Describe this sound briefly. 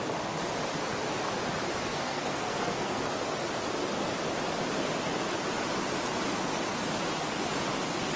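Waterfall heard from right at its lip: a steady, loud rush of water pouring over the rock into the plunge pool below.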